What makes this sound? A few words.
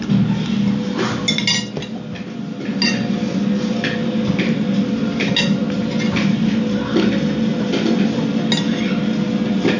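cutlery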